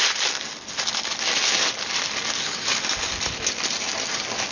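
Thin white tissue paper crinkling and rustling as hands pull it apart and unwrap it, with irregular crackles throughout.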